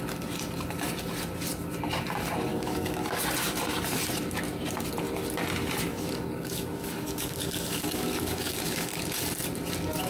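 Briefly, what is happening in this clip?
Cardboard and paper phone packaging being handled: rustling, crinkling and sliding of the box parts and inserts.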